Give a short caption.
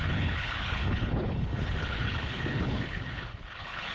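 Skis carving down a freshly groomed, hard-packed piste.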